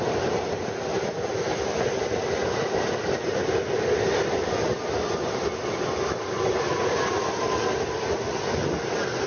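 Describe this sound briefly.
New York City Subway train, R68A cars, running past along the platform: a steady rumble of wheels on rail and traction motors.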